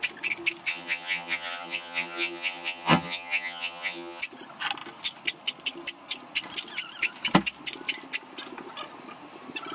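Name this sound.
scraping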